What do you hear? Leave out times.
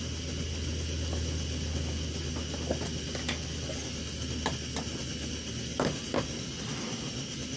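Coleman 400 white-gas camp stove burning with a steady hiss, while a metal spoon clinks against a coffee can a few times as grounds are scooped out.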